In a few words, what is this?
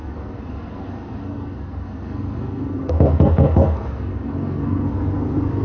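knocking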